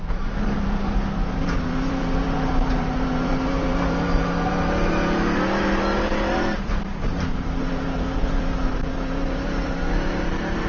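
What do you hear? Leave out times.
Shelby GT350's V8 engine at racing speed, heard from inside the car: the revs climb through the gears.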